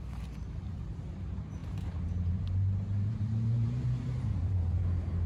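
Low engine hum from a motor vehicle, swelling and rising a little in pitch midway, then settling. A few faint light clicks are heard on top.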